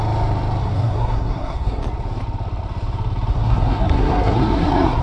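Royal Enfield motorcycle engine running as it is ridden over a dirt off-road track, with a rising rev about four seconds in.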